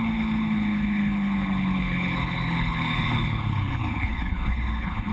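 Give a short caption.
Sportbike engine winding down as the bike rolls off and slows.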